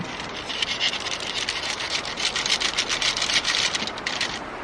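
Filleting knife working through a brown trout on aluminium foil: irregular crinkling and scraping ticks over a steady hiss, easing off near the end.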